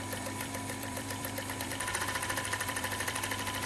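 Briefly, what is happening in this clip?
Industrial sewing machine: its motor hums steadily.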